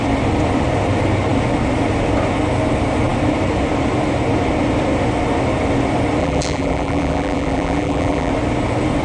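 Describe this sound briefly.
Steady mechanical drone of a 100-horsepower steam boiler plant running, a constant hum with a rushing noise.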